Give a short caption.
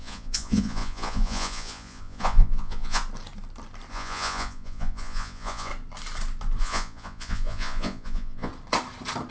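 Plastic wrapping on hockey card boxes and packs crinkling and tearing as they are opened by hand: a run of irregular sharp crackles with short pauses.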